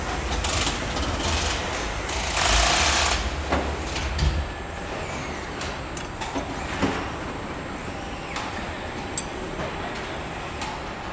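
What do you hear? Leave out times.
Car assembly line noise.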